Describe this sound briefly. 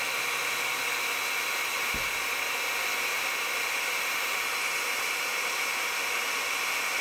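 A few light clicks.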